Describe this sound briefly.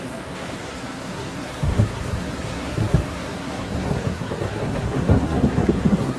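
Steady rain with rolling thunder.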